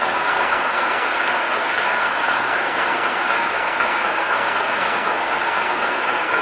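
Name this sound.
truck engine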